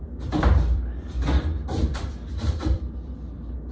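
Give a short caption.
A wooden shelf board being laid into a metal shelving frame and pushed into place.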